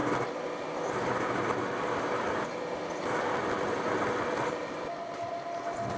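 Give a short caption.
Vertical milling machine running.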